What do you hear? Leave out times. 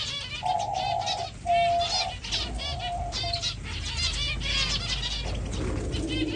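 A crowded aviary flock of zebra finches and canaries chirping and chattering without pause, a dense mass of rapid high calls, with wings fluttering among the perches. A few short, lower, held calls stand out now and then.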